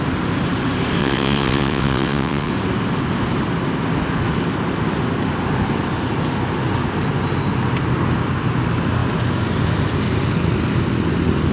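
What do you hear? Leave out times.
Road traffic heard from a moving motorbike: a steady rumble of engines and tyre and road noise from the surrounding scooters and motorbikes.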